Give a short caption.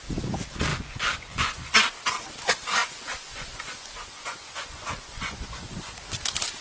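A dog panting, with irregular short scratchy clicks.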